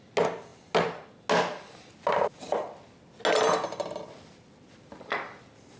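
A kitchen knife knocking on a wooden cutting board as limes are cut in half: about eight separate sharp knocks, the loudest about three and a half seconds in.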